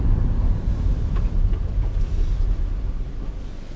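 Cabin noise of a 2019 Toyota Corolla LE on the move: a steady low rumble of road and engine noise that grows gradually quieter toward the end.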